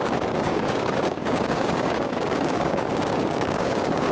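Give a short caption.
Steady running noise of a steam-hauled passenger train at speed, heard from a coach window, with wind buffeting the microphone throughout.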